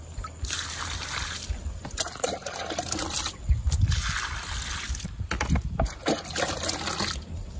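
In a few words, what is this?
pouring water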